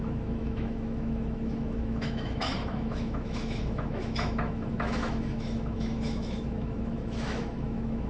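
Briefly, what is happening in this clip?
Scattered sharp clinks and knocks of kitchenware against a ceramic platter over a steady low hum.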